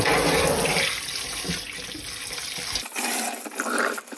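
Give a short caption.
Kitchen tap running into a stainless steel sink, the stream splashing over strawberries on a plate as they are rinsed by hand.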